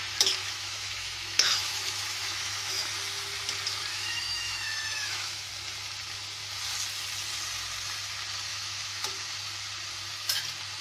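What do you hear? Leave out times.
Pumpkin pieces sizzling steadily in hot ghee in a kadhai while being stirred, with a few sharp knocks of the spatula against the pan.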